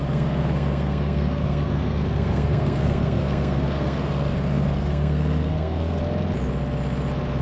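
A motor vehicle's engine running steadily, its low hum shifting slightly about five and a half seconds in, over a constant hiss.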